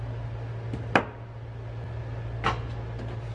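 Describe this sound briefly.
Sharp clicks and snaps as small plastic fluorescent-tube lamp holders are pried apart by hand and with cutting pliers, about six separate clicks.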